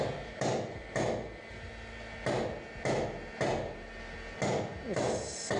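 Nine sharp knocks, like hammer blows, in three groups of three with about half a second between blows, over the steady low hum of an electric heat gun running.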